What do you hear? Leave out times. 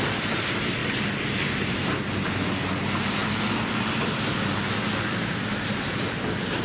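A New Holland FX300 self-propelled forage harvester and a tractor running steadily at work.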